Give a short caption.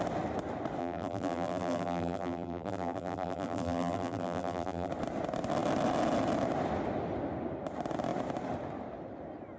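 Daytime fireworks going off in rapid, continuous succession close to the ground.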